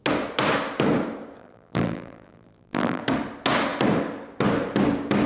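Wooden slats being knocked into place on their hidden Tenso connectors on a slat wall. About a dozen sharp knocks come in short runs, each followed by a short echo.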